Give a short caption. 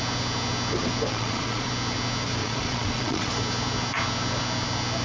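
Steady low electrical hum.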